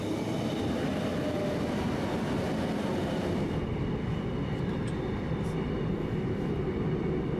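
Suin–Bundang Line electric commuter train running at close range, a loud, steady rush of wheels and motors. About four seconds in it gives way to the duller running noise heard from inside a carriage as the train moves past an underground platform wall.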